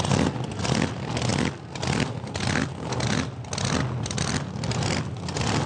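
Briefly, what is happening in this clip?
Supercharged engine of a 1933 Willys AA/GS gasser held high in a burnout, its pitch wavering over the tyre-spin noise.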